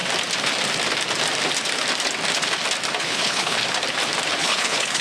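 Heavy rain mixed with small hail falling on a pickup truck and the lawn around it: a dense, steady hiss packed with tiny ticks of individual impacts.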